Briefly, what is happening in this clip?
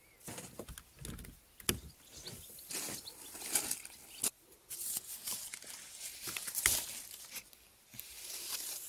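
Leaves and twigs of an apple tree rustling in several short, irregular bursts as apples are handled and picked by hand.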